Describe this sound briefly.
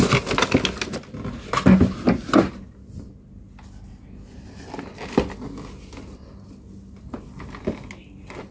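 Plastic packing wrap crinkling and rustling in irregular bursts as a boxed item is lifted from a cardboard shipping carton and unwrapped.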